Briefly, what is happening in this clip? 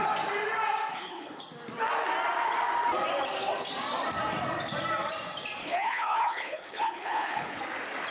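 Live basketball game sound in a gym: the ball bouncing on the hardwood court, amid the voices of players, coaches and spectators.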